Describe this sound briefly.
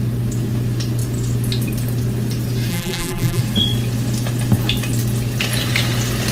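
Battered shrimp frying in shallow oil in a skillet.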